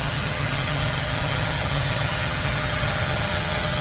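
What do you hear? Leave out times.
Kubota compact tractor's diesel engine running steadily at full throttle, turning a Dayton 15 kW PTO generator that is powering a house, with no change in speed.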